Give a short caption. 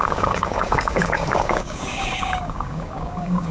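Fish curry boiling in a wok after water has been added to simmer it.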